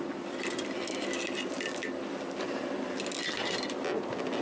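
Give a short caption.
Steel cam chain links and connecting rods clinking and rattling in irregular short clicks as the chain is worked off a Honda CBR1000F crankshaft, over a low steady hum.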